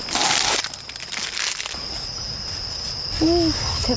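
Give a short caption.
Insects shrilling in one steady high-pitched drone, with a low background hum.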